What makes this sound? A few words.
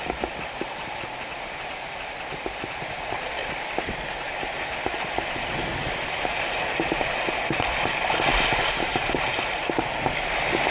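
rapids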